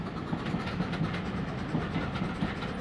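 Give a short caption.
A steam train approaching and passing.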